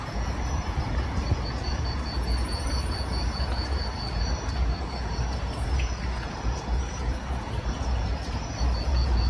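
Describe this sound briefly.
Insects trilling in a rapid pulsing chirp that drops out and resumes a few times, over a faint low rumble.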